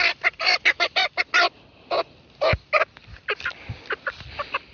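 Chickens squawking: a quick run of short, loud calls for about two seconds, then scattered calls.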